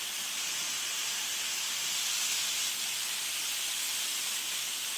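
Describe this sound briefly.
Kato model train running around its Unitrack loop.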